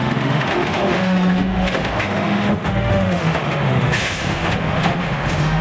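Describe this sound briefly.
Amrep automated side-loader garbage truck working its arm: the engine revs up and down in slow swells to drive the hydraulics as a recycling cart is lifted, tipped into the hopper and set back down, with a few sharp bangs of the cart and arm.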